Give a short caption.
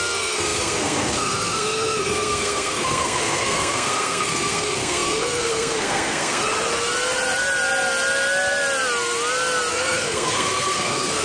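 Ducted FPV quadcopter's electric motors and propellers whining steadily, the pitch rising and falling as the throttle changes.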